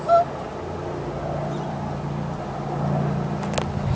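Steady low hum of a distant engine, growing louder toward the end, with one short high chirp about a third of a second in.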